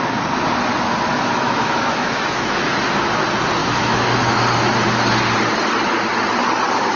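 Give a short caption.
Road traffic on a boulevard.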